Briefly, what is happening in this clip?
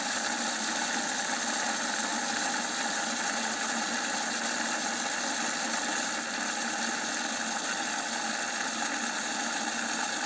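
Samsung WF0800NCE front-loading washing machine running its drum-clean cycle: a loud, steady motor hum with rattle and vibration from the turning drum.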